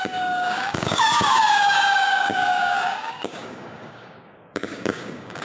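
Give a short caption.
Whistling 36-shot firework cake firing.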